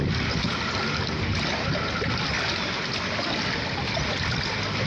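Floodwater flowing and splashing across a street: a steady wash of water noise, with a few low thumps near the start.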